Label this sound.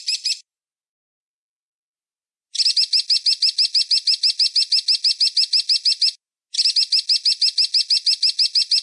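eagle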